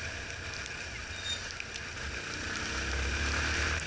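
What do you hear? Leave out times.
Yamaha Fazer 250's single-cylinder four-stroke engine running as the motorcycle rides through traffic on a wet road, under a steady rush of wind and road noise.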